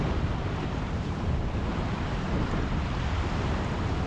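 Wind buffeting the microphone over water rushing along the hull of a Farr 280 sportsboat running downwind under spinnaker at about 8 to 10 knots: a steady, even rush.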